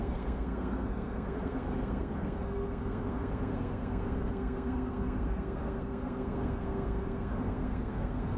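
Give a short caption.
Opel Blazer at highway speed, about 100 to 110 km/h, heard from inside the cabin: a steady drone of engine, tyre and wind noise.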